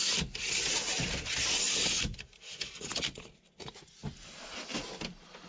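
Remis pleated windscreen blind being pulled shut: a loud sliding rush of pleated fabric running along its rails for about two and a half seconds, followed by a few quieter clicks and knocks as it is drawn fully across.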